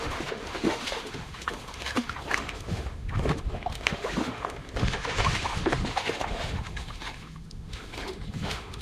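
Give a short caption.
Hooked redfish thrashing at the surface beside a kayak: a run of sharp, irregular splashes and sloshing water.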